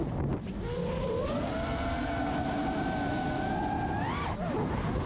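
FPV quadcopter's brushless motors and propellers whining, the pitch changing with the throttle: it drops sharply just after the start, climbs again about one and a half seconds in and holds steady, then rises and falls once more near the end. A rushing wind noise on the microphone runs underneath.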